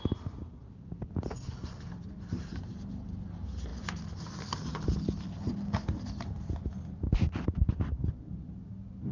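Paper pages of a printed book being handled and turned, rustling and crinkling with small clicks, then a single sharp knock about two-thirds of the way through. A faint steady low hum lies underneath.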